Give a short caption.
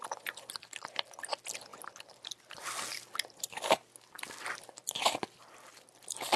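Close-miked biting and chewing of a bar of soap: a steady run of crisp crunches and small clicks.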